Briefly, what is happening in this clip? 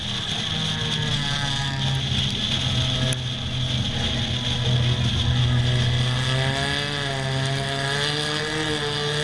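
Race car engines running hard on a short oval track, with several engines rising and falling in pitch as the cars accelerate and lift. It is heard from an engineless car being towed on a chain behind the car that pulls it, so the engines are those of the tow car ahead and the cars around it.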